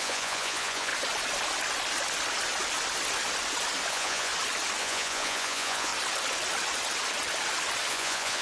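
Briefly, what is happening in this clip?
Steady rush of flowing stream water, an even hiss with no breaks.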